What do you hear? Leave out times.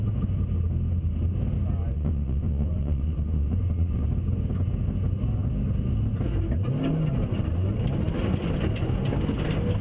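Rally car engine heard from inside the cabin, idling at the stage start.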